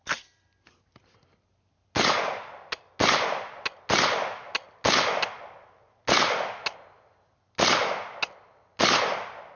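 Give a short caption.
CMMG Mk-W Anvil, an AR-15 chambered in .458 SOCOM, firing semi-automatic.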